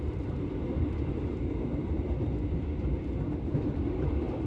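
Electric commuter train running steadily at speed, heard from inside the carriage: a continuous low rumble of the moving train.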